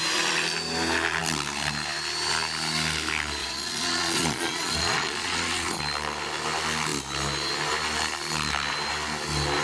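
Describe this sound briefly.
Electric Trex 600E RC helicopter flying aerobatics: a high motor and gear whine with rotor noise, the pitch sweeping up and down again and again as the helicopter manoeuvres.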